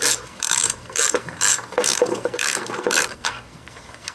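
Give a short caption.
Hand tools and small metal parts being worked on a small engine's throttle cable linkage: irregular clicks, taps and rattles.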